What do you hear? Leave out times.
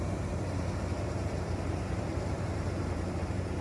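Diesel engine of heavy farm machinery running steadily, a constant low drone.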